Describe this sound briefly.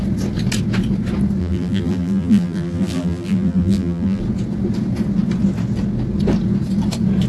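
Close eating sounds: chewing and lip smacks as pork, rice and cucumber kimchi are eaten by hand, with small clicks of fingers and a spoon on steel plates.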